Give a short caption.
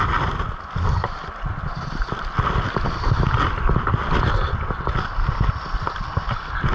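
Shallow rocky trout stream running and gurgling close to the microphone, with wind buffeting the microphone.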